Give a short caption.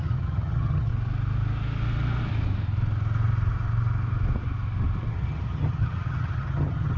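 Motorcycle engine running steadily with an even, rapid firing pulse, its note shifting slightly a couple of times.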